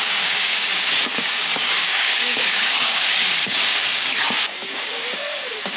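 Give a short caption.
Pork pieces frying in oil and spice paste in a black iron wok, sizzling steadily while a wooden spatula stirs and scrapes through them, with an occasional knock against the pan.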